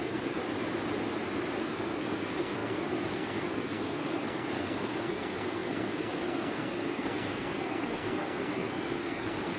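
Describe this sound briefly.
Small waterfall pouring steadily over granite boulders into a rock pool: a constant, even rush of falling water.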